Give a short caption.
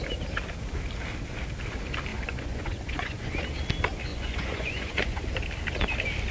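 Great Danes tearing and chewing grass, an irregular run of crisp crunching clicks and snuffles.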